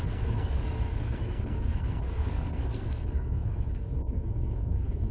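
Steady low rumble of room background noise, with a faint high steady hum above it.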